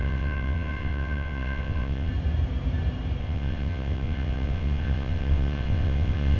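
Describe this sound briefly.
Diesel freight train led by a Kansas City Southern locomotive approaching: a low rumble that grows steadily louder.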